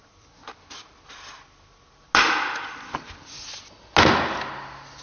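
Plastic retaining tabs on the back cover of a Honda Civic Type R FL5 OEM steering wheel being pried free with a plastic trim tool: a few faint clicks, then two loud sharp snaps about two seconds apart as the tabs let go.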